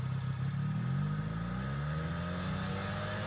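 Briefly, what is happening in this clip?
Vintage John Deere snowmobile's two-stroke engine starting after a few faint clicks.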